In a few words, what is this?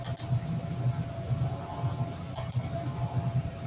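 computer clicks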